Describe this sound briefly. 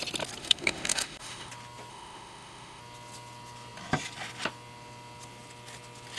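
Scroll saw running a Pegas #4 spiral blade through baltic birch plywood: a steady, dense rapid buzz.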